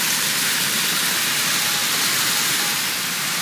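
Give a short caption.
Several Märklin HO model trains running at once on metal three-rail track: a steady whirring hiss of their electric motors and wheels rolling over the rails.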